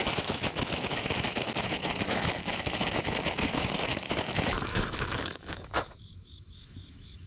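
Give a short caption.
A zip-top plastic bag of oatmeal, crushed pineapple and horse sweet feed squeezed and kneaded by hand.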